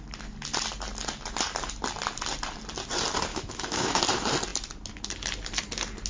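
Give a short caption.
Clear plastic foil bag crinkling and rustling in the hands as it is opened and a metal dog tag is pulled out.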